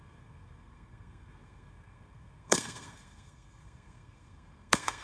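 Consumer firework shell: a sharp launch bang, then about two seconds later a second bang as it bursts, running straight into a quick string of crackling pops.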